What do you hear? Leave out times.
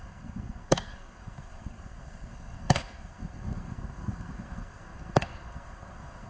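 Campfire burning bedsheets.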